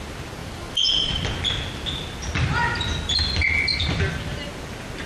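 Players' shoes squeaking in short high chirps on the sports-hall floor during a handball game, with a sharp bang about half a second in and a few thuds of the ball bouncing.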